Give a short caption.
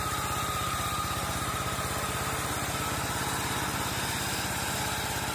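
Two-wheel hand tractor's single-cylinder diesel engine running steadily under load as its mower attachment cuts through undergrowth.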